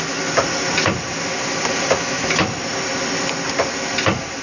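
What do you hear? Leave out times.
Hyundai HIT-15S CNC turning center running, with a steady hum and strong hiss.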